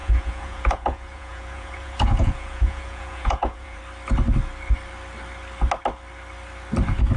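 Computer keyboard keys and mouse clicks as numbers are typed into spreadsheet cells: sharp taps in small groups every second or so, some with a dull thump, over a steady faint hum.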